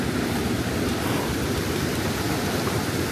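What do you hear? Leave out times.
Steady rushing noise of floodwater pouring over an embankment, with wind on the microphone.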